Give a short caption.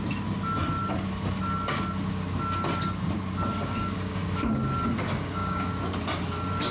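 Caterpillar hydraulic excavator's diesel engine running steadily as the machine tracks off the back of a lowboy trailer.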